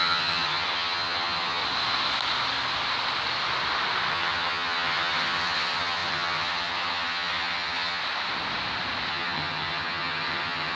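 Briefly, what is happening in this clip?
Croquet mallet striking balls.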